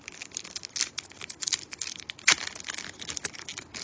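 Foil wrapper of a Pokémon card booster pack crinkling and tearing as it is pulled open by hand, in a run of irregular crackles, the sharpest about two and a half seconds in.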